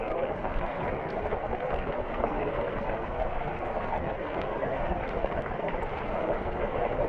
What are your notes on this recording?
Sounds recorded as part of a sound walk using wireless headphones with Penny Bridge Academy. Two Hydrophones in the beck under a wooden footbridge. It has been very dry so the beck is pretty low.